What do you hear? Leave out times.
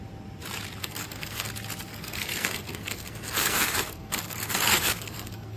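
Three bursts of rustling, crinkling noise over a steady low hum.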